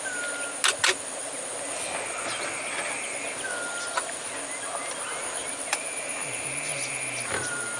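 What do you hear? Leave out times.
Wetland ambience: a steady high insect drone.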